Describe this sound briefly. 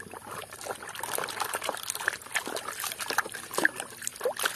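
Muddy water in a plastic basin being sloshed and splashed by a hand scrubbing a toy dump truck, with many small clicks.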